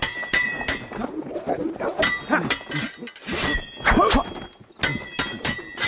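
Sword blades clashing again and again in a duel: quick irregular runs of sharp metallic clinks that ring on briefly, with a short pause about four and a half seconds in.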